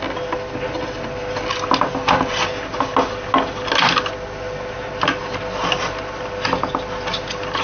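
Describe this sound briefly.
Small clicks, taps and rubbing from hands and a small tool working inside an opened Turnigy 9X transmitter's plastic case as its stock aerial lead is pulled free, with a faint steady hum underneath.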